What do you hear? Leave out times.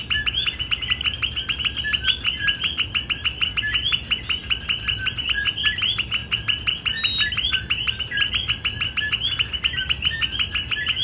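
Night chorus of coqui frogs, many calling their two-note "co-qui" over one another in a dense, unbroken pulsing, with a steady high-pitched insect drone behind.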